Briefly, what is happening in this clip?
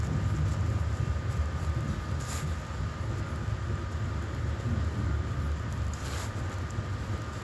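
Steady low rumble of a Metra Rock Island commuter train heard from inside the passenger coach, with a faint steady high tone and scattered sharp clicks from the track.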